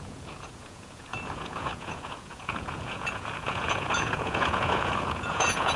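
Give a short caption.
Parts of a garden shredder being handled while a cover is fitted.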